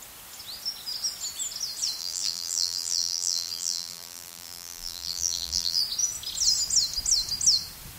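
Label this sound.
songbird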